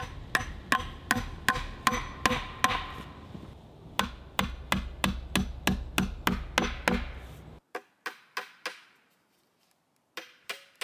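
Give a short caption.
Hammer blows on wooden pallet boards: scattered knocks of boards being laid out.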